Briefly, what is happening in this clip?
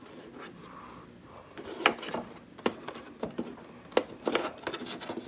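Hands fumbling a cable plug against the plastic back of a television.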